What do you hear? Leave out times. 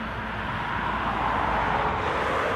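Jet engines of an Airbus A330-200 airliner running as it moves along the runway, cleared for takeoff.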